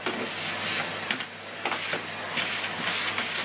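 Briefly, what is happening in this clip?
Numatic Henry 160 cylinder vacuum cleaner running.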